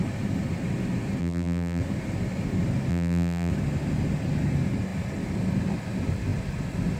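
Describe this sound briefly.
2006 Dodge Ram pickup's V6 engine and road noise heard inside the cab while driving slowly: a steady low rumble with an engine hum that strengthens a few times.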